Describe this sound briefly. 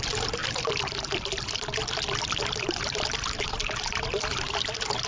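Steady trickling, pouring water with small gurgles running through it, broken by two momentary dropouts.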